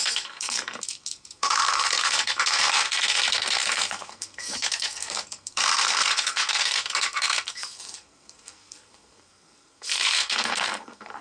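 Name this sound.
marble run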